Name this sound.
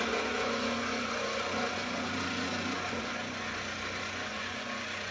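power tool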